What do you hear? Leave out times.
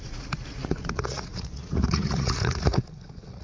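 Wild honeybees buzzing close around the climber as their nest is smoked.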